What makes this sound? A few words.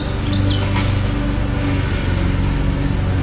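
birds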